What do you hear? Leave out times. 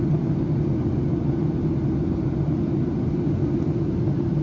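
Steady cabin noise inside a Boeing 737-700 in flight, heard from a forward window seat: an even rush with a constant low hum that does not change.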